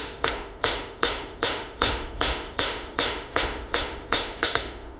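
Hand hammer striking hot steel tong reins on an anvil, knocking the corners off the square stock to make it octagonal. The blows come in a steady rhythm, nearly three a second, each with a short metallic ring, and pause briefly about four and a half seconds in before resuming.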